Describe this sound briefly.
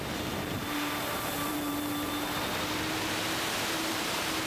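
RC model airplane's motor and propeller humming at a steady pitch that wavers a little, heard from the onboard camera under a constant rush of wind over the microphone.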